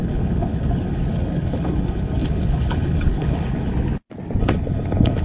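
A steady low engine rumble that cuts off suddenly about three and a half seconds in. It is followed by a few sharp clicks and one loud knock.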